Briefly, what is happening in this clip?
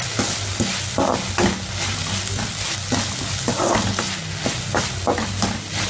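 Chopped onions, green chillies and whole spices frying in oil with ginger-garlic paste in a metal kadai, a steady sizzle.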